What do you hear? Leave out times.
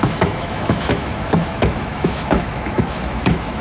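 Footsteps going up a flight of steps.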